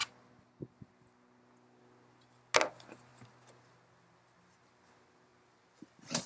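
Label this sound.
clay on wheel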